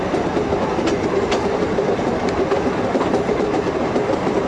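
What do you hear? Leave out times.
Schynige Platte electric rack-railway train running uphill, heard from on board: a steady rumble and rattle of the car on the track with a few faint clicks.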